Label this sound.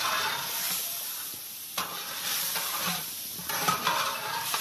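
frying pot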